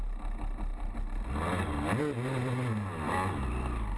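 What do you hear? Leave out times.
2002 Honda CR250R's single-cylinder two-stroke engine under way, its revs rising and falling as the throttle is worked.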